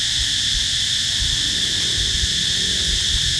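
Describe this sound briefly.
Steady high-pitched insect chorus drones without a break, with a low rumble underneath.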